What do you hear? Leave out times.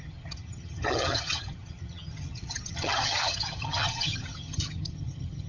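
Water splashing and sloshing as a person wades through a shallow pond and steps out onto the bank.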